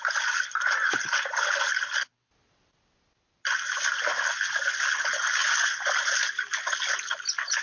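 Footsteps splashing and sloshing through shallow muddy water, an irregular patter of small wet splashes. The sound is thin, with no low end, as heard through a video call's screen share. It drops out completely for about a second and a half near the middle.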